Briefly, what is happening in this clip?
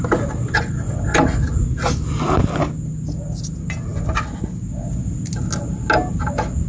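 Scattered plastic clicks and knocks from hands working a wiring connector onto a fog light bulb in its housing.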